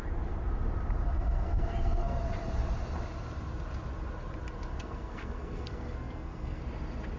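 Outdoor city street background noise: a low rumble, louder for the first three seconds, then a quieter steady noise with a few faint clicks.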